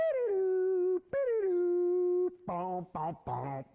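A voice giving two long calls, each starting high, dropping and then held for about a second, followed near the end by three shorter, lower vocal sounds.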